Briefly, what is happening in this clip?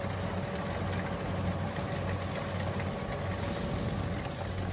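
Kubota DC70 rice combine harvester's diesel engine running steadily under load while cutting and threshing lodged rice.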